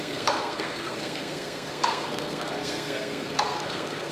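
Thompson surface grinder with flood coolant grinding a cast-iron straight-edge casting: a steady wet hiss of wheel and coolant, with a sharp rasp about every one and a half seconds as the reciprocating table carries the casting under the wheel.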